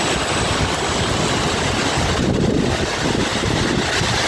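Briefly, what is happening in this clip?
Steady hiss of rain and bus traffic on a wet road, with a few short low thumps.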